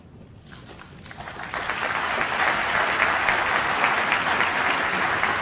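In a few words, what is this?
applause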